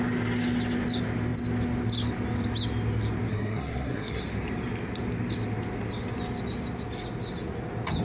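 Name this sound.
birds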